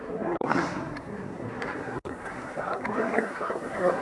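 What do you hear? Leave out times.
Skis sliding and scraping over groomed snow while skiing downhill, with wind rushing on the microphone.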